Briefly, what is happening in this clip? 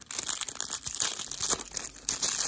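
Clear plastic wrapping on a cardboard product box being pierced, torn and peeled off, crinkling in short irregular bursts.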